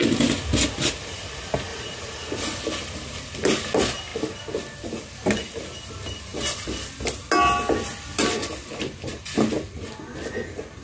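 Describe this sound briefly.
A ladle and spoons knocking and scraping against a metal cooking pot as food is stirred, in irregular clinks, a few of them ringing briefly.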